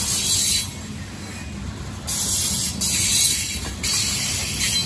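Coal train's aluminum gondola cars rolling past close by: a steady rumble of steel wheels on rail, with a hiss that swells and fades several times.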